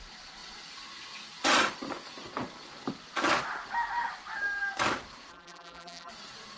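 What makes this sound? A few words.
chicken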